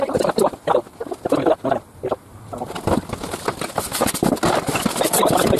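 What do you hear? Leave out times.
Hand brush sweeping grit and debris across a wooden floor: runs of quick scratching strokes with short pauses between them.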